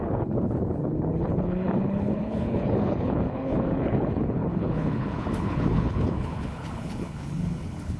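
Lexus IS350's 3.5-litre V6 through an aftermarket Apexi mid-pipe and axle-back exhaust, accelerating under load with the note rising in pitch about one and a half seconds in, then easing off as the car drives up and past. Wind buffets the microphone throughout.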